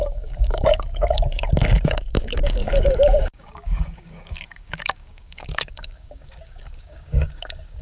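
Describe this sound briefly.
Water and bubbles heard underwater through a camera's waterproof housing.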